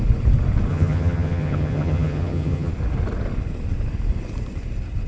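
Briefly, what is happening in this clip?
Mountain bike descending a bone-dry dirt singletrack: wind buffeting the rider-mounted microphone over the rumble of the tyres on the trail.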